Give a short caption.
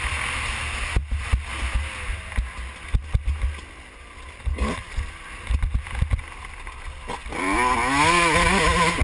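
Yamaha YZ125 two-stroke single-cylinder dirt bike engine revving hard.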